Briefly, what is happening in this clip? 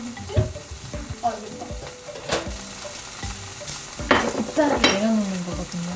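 Food sizzling steadily in a frying pan on the stovetop, with a few sharp knocks and clicks around it.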